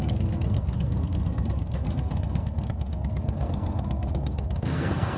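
Motorcycle engine running close by at low speed, a deep rumble of rapid firing pulses; it cuts off abruptly about four and a half seconds in, giving way to quieter street sounds.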